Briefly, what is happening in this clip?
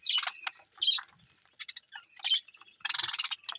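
A flock of budgerigars chattering, with rapid chirps, warbles and squawks in overlapping bursts while they feed, and a few low knocks among them.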